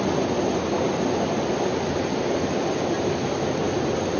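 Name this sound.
water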